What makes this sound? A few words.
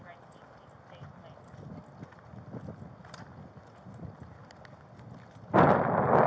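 footsteps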